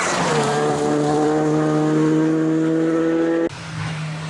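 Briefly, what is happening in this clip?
Rally cars at full speed on a wet tarmac stage, one after another. Their engines rev up and drop back again and again as the drivers change gear and lift for corners, with tyre and spray hiss, and the sound cuts abruptly from one car to the next a few times.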